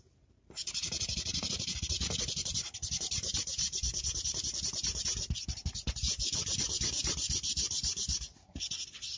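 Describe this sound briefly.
Yellow felt-tip marker scrubbed rapidly back and forth over paper, a dense scratchy rubbing of quick strokes.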